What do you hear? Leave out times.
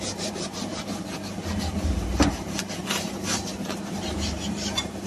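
Knife sawing back and forth through a loaf of oat bread on a wooden cutting board, in repeated short rasping strokes.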